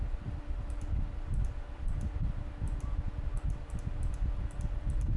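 Computer mouse clicking: about a dozen quick clicks, each a press-and-release double tick, starting about half a second in, as vertices of a cutline are placed in the mapping software. A low rumble runs under the clicks.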